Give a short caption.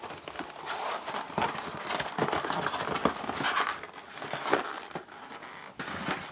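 A flat cardboard box being handled and its lid worked off.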